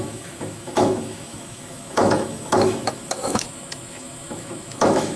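5C collet closer on a Tormach 15L Slant-Pro lathe being worked by hand: about six sharp metal clunks, several in quick pairs, as the drawbar lever is thrown to close and release the collet on the tool shank.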